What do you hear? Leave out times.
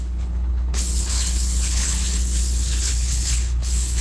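Handheld steam cleaner spraying steam in a steady hiss that breaks off briefly a few times as the trigger is let go, over a steady low hum.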